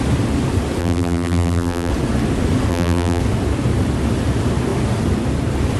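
River motor ship under way: its engine gives a steady low drone with a rushing hiss laid over it, the level unchanging throughout.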